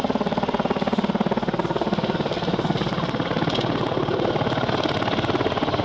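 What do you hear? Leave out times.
NH90 NFH naval helicopter flying by, its twin turboshaft engines and rotor running with a steady, rapid rotor beat.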